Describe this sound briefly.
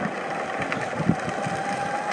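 The electric drive motor of an 18-volt battery-powered ride-on toy tractor whining steadily as it drives, with its wheels rolling over dirt.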